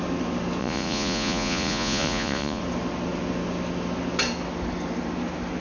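Bread slices frying in oil in a pan on an induction cooker, a steady hiss over a low hum. A louder rushing hiss swells up a little over half a second in and lasts about a second and a half, and one sharp click comes near the end.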